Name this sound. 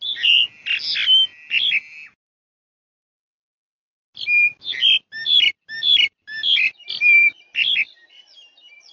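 starling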